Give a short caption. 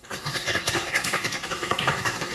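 Rapid clattering and clicking of a container being shaken hard to get its contents out through a small opening.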